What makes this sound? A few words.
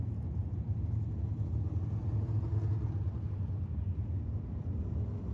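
race car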